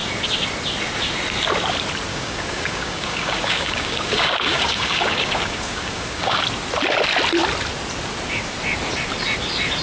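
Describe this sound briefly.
A small bass being reeled in and landed, heard as several brief splashy bursts.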